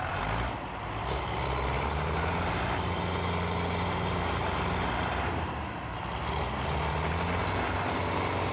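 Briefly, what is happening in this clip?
Belarus 510 tractor's diesel engine running hard under heavy load, straining to pull a loaded sugarcane trolley out of mud.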